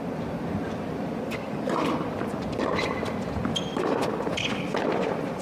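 Tennis serve and rally on a hard court: sharp racket strikes on the ball and ball bounces, about one every half second to a second, starting about a second in.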